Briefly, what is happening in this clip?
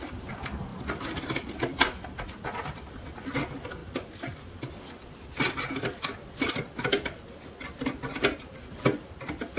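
Irregular clicks, clinks and light scrapes of a thin sheet-metal toy truck body being handled and worked by hand on a wooden bench, fingers pushing at its rusted tin battery retainer.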